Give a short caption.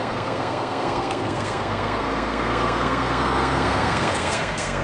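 Heavy military trucks and eight-wheeled armoured personnel carriers driving past one after another, diesel engines running and tyres rumbling on the road.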